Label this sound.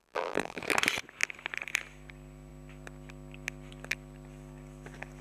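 handling noise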